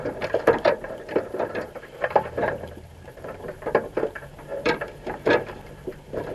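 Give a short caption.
Underwater, a rapid, irregular patter of clicks and taps: crabs' legs and shells knocking and scraping against the wire mesh of a crab pot.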